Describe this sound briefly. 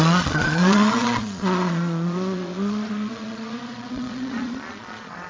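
Ford Escort rally cars at full throttle passing one after another, engines revving up and dropping in pitch at each gear change.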